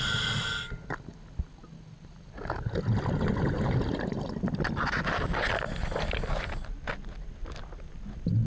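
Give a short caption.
A scuba diver breathing through a regulator underwater, about five breaths: short whistling inhalations alternate with longer, low bubbling bursts of exhaled air.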